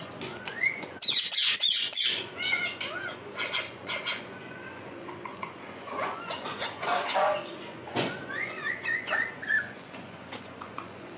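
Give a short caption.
Pet parakeets chirping and squawking in short calls and rising whistles.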